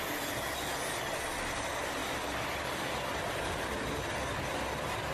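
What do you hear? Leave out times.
OO gauge model of an LMS Princess Coronation Class steam locomotive and its coaches running on a model railway layout: a steady rumble and whir of the motor and wheels on the track.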